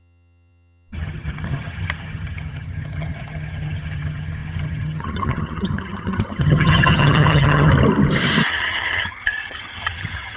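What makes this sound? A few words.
scuba breathing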